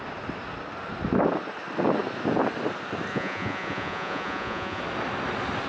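A coach bus driving slowly past as it pulls out and turns, its engine running under steady traffic noise. Wind buffets the microphone in several gusts about one to two seconds in.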